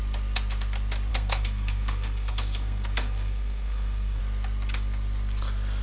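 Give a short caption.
Computer keyboard keys clicking irregularly as a short chat message is typed, over a steady low hum.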